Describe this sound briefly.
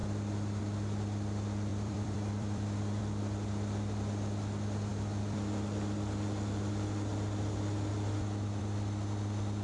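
Steady in-flight drone of an airliner's engines heard inside the cockpit: an unbroken low hum with a deep steady tone.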